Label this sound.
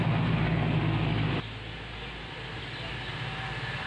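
outdoor ambience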